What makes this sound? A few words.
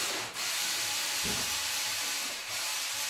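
hiss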